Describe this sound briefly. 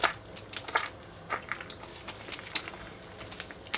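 Clear slime packed with Orbeez water beads being squeezed and kneaded by wet hands: irregular wet crackling and clicking.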